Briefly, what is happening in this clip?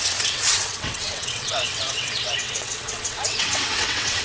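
Small birds chirping in short, scattered calls over a steady outdoor hiss.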